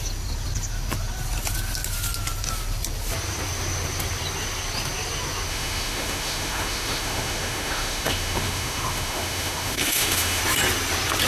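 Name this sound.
gourds in basin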